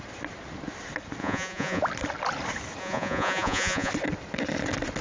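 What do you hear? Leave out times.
Canoe being paddled: water splashing and sloshing around the hull.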